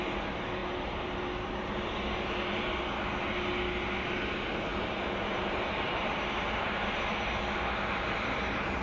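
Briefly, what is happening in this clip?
Dassault Falcon 8X's three rear-mounted Pratt & Whitney Canada PW307D turbofans running at taxi power as the jet rolls slowly past.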